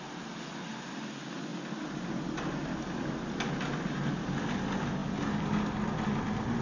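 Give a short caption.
Rain and wet-road traffic in a parking lot, a steady hiss.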